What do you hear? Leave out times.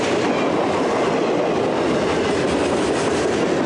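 Freight train cars rolling past at track speed: a loud, steady rumble and rattle of steel wheels on the rails, with the clickety-clack of wheel sets crossing rail joints.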